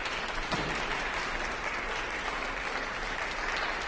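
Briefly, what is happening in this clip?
Audience applauding in a concert hall.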